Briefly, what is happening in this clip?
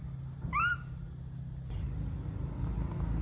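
A few short, high animal calls over a steady low hum.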